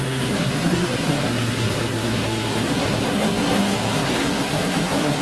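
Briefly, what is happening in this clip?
Ford V8 engine of a Zenith CH801 bush plane heard from inside the cockpit in flight, a steady drone with propeller and wind noise.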